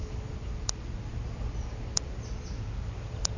Saint-Martin-de-Nigelles, France - Electric fence
Closing a big pasture with horses, an electric fence makes tic tic tic.